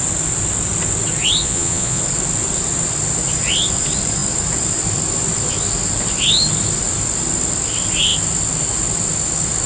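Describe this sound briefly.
Steady high-pitched drone of crickets and other insects in a late-summer chorus.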